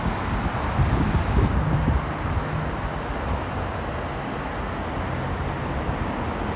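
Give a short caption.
Steady roar of multi-lane freeway traffic: tyre noise and the engines of cars and semi-trucks passing, with a low truck-engine hum underneath.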